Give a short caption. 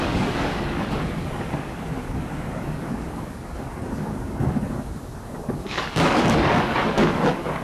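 Thunder during a storm.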